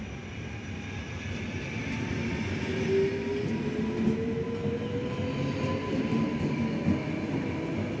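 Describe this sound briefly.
Electric multiple unit passing close by, its traction motors whining and rising in pitch as it gathers speed over the rumble of its wheels on the rails.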